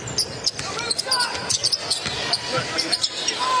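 Basketball dribbled on a hardwood court in an arena, with shoe squeaks and scattered voices from players and crowd.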